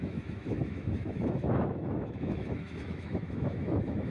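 Heavy diesel engine running, an uneven rumble mixed with wind gusting on the microphone.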